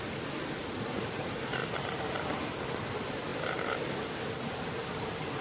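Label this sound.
insects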